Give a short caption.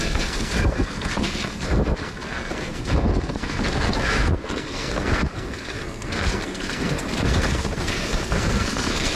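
Mountain bike riding a rocky, sandy trail: steady wind rush on the microphone and tyre noise, broken by frequent sharp knocks and rattles as the hardtail bike hits rocks.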